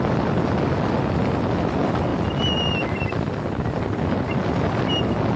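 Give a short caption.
Wind buffeting the microphone and the noise of a vehicle travelling along a road: a steady, loud rush.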